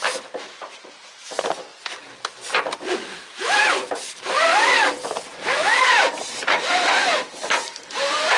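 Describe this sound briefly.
New RV awning fabric being worked into the camper's awning rail, its edge rubbing and dragging in the track in short scrapes.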